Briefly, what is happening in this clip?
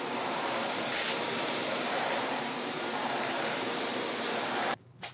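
Bissell CleanView Compact Turbo upright vacuum running steadily.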